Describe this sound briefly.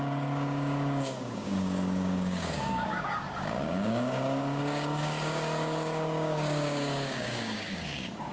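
Fire pump engine running hard to feed the hoses.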